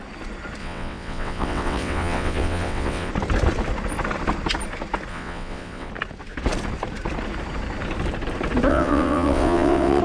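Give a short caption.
Mountain bike descending a dirt trail at speed: tyre roar, wind rumble on the camera and scattered sharp knocks and rattles as the bike hits bumps.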